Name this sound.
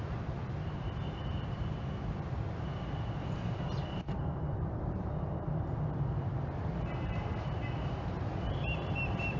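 diesel locomotive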